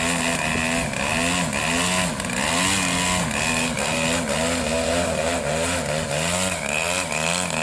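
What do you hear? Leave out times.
60cc DLE gas engine of a radio-controlled Yak 54 aerobatic plane running hard, its pitch wavering up and down quickly with the throttle.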